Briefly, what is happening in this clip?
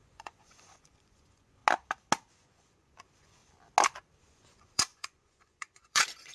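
Plastic clicks, snaps and scrapes from a smoke detector being taken apart by hand and with a screwdriver, its black optical chamber unclipped from the base. Irregular single clicks.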